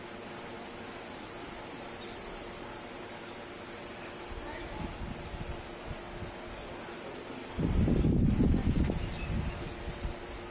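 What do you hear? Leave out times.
Cricket chirping in a steady, even rhythm over a faint high hiss.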